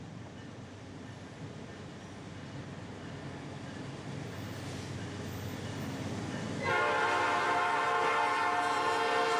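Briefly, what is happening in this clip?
Norfolk Southern GE D9-44CW diesel locomotives approach, growing steadily louder.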